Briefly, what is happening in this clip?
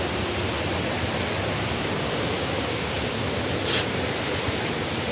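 Steady rushing of a waterfall and river, an even wash of water noise.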